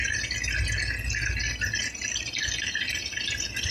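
Water running from a garden hose into the earth basin around a shrub: a faint, steady trickle.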